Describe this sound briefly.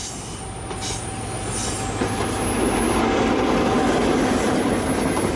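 High Speed Train with Class 43 diesel power cars passing through a station on a curve.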